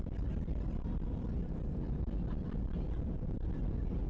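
Airbus A320 cabin noise on the runway: the engines and the rolling of the wheels make a loud, steady, low noise, heard from a window seat.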